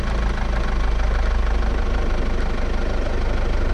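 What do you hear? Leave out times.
A vehicle engine idling steadily under a low rumble.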